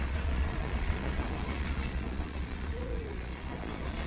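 Freight train of hopper cars rolling past close by: a loud, steady rumble with the clickety-clack of the wheels over the rail joints.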